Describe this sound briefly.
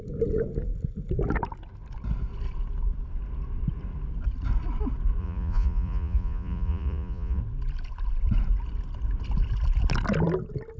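Underwater water noise from a diving camera.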